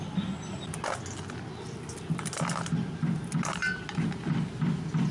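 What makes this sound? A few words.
scissors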